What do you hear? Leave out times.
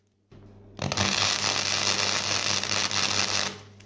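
Electric arc welding on steel.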